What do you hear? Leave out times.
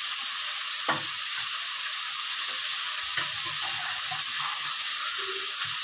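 Food frying in hot oil in a pan, a steady sizzle.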